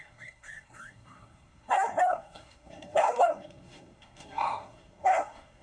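Dog barking: about seven short, sharp barks, mostly in quick pairs, starting about two seconds in. Faint high-pitched squeaks come just before them.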